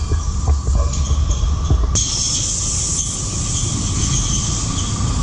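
Greyhound track's mechanical lure running along its rail with a steady squeaking noise, the sound that sets the waiting greyhounds off. A louder hiss comes in suddenly about two seconds in.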